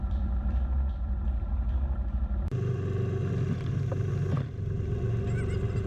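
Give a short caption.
Quad bike (ATV) engine heard through a waterproof camera housing.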